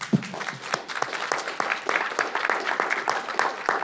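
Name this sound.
applause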